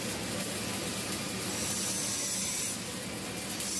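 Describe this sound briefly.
Flux-cored arc welding arc crackling and sizzling steadily.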